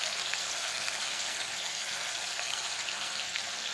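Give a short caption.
Curd-marinated boneless chicken sizzling as it fries in hot butter and oil in a kadai.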